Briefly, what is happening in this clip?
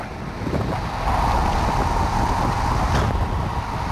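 Motorhome driving at road speed: steady engine, tyre and wind noise.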